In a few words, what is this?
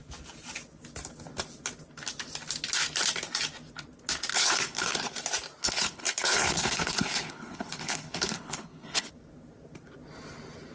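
card pack wrapper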